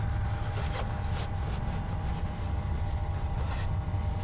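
Low wind rumble and a faint steady hum, with a few light clicks and rustles of hands fitting a small camera gimbal onto an FPV quadcopter frame.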